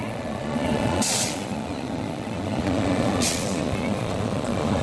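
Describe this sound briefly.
Electric locomotive standing with its onboard machinery running in a steady loud hum.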